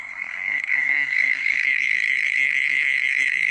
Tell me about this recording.
Loud cicada @ garden in Almada. Recorded with Zoom H6 XY stereo mic.